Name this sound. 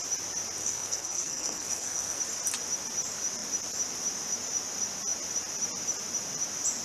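insects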